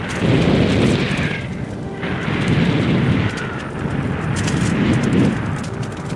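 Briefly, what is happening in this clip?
Wind buffeting the microphone.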